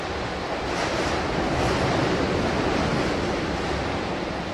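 Running noise heard inside a Tokyu 8500 series subway car in the tunnel: a steady rush of wheels on rail and air that swells to a peak about two seconds in and then eases.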